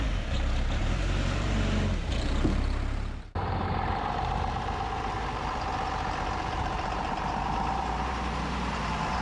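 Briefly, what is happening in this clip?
Manitou MLT telehandler's diesel engine running under work.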